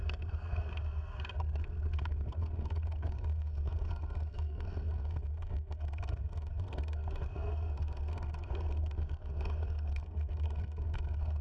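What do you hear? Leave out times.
Mountain bike riding over a dirt singletrack, heard through a handlebar-mounted action camera: a steady heavy low rumble of wind and trail vibration on the microphone, with frequent small clicks and rattles from the bike.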